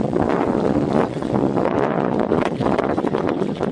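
Wind buffeting the camera microphone: an uneven, gusty rushing noise.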